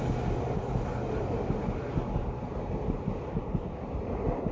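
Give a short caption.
ICF passenger coaches of a diesel-hauled express rolling past close by, wheels clicking rhythmically over rail joints in a steady clickety-clack.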